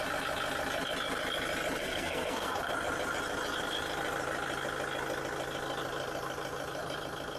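Kubota MU5502 tractor's four-cylinder diesel engine idling steadily just after being started, growing gradually fainter.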